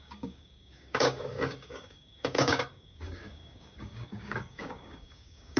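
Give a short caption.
Water being scooped with a metal dipper and pot from large clay water jars and poured out.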